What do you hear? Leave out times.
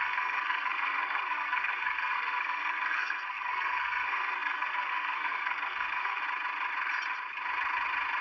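Steady engine-like running sound with no deep bass.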